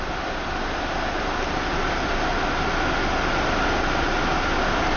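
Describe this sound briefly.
Steady rush of air-conditioning air from a Kia Carnival's dashboard vent, getting louder as the microphone moves up close to the vent.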